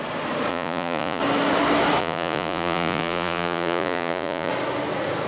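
A motor vehicle driving past close by: its engine and tyre noise swells to a peak about three to four seconds in, then fades.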